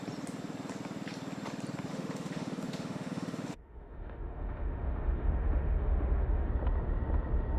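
A steady low pulsing drone with a few faint sharp clicks; about three and a half seconds in it cuts to a louder deep rumble, with only an occasional click.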